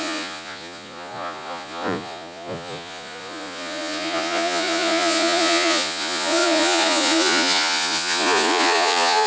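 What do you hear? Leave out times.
Mini RC speedboat's electric motor whining at a steady high pitch, with the hiss of spray off the hull.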